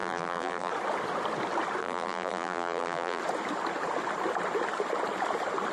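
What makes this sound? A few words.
river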